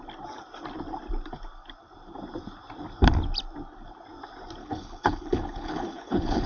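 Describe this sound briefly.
Churning whitewater rushing and splashing around a kayak's bow, close on the microphone, with sharp splashes and knocks against the hull.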